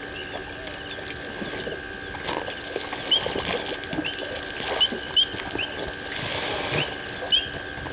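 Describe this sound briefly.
Night insect chorus: a steady high drone.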